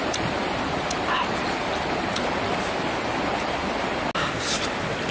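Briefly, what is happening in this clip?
Steady rushing of flowing river water.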